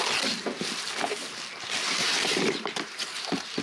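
Plastic wrapping and a cardboard box rustling and crinkling as a packaged incubator is lifted out by hand, with a few sharp clicks and knocks.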